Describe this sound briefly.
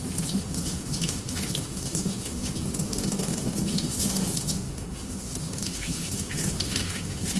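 Tap water running into a stainless steel sink, splashing as raw chicken pieces are rinsed by hand under the stream.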